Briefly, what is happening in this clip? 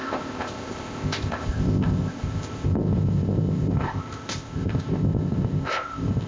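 Wind buffeting the microphone, with four short pitched tones like distant toots.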